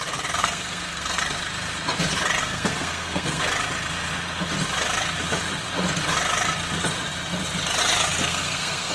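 Eicher 380 tractor's diesel engine running steadily under load as it tries to pull a fully loaded trailer, its rear wheels dug into the sand.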